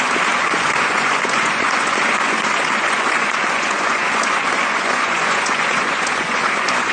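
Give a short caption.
Audience clapping in sustained, steady applause.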